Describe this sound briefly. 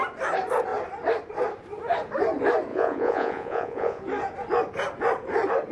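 Several dogs barking and yipping without pause, the short calls overlapping one another.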